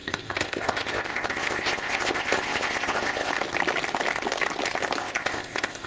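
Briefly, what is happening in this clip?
Crowd applauding.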